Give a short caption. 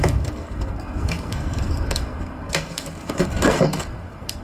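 Sticky damper dough being mixed by hand in a stainless steel bowl.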